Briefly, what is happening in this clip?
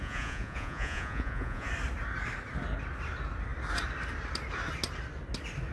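Crows cawing repeatedly in the trees, over a steady low rumble.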